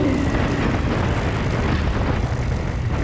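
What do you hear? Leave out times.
Motocross dirt bike engine heard from an on-board camera, revving up and falling back again and again as the rider accelerates and eases off around the track.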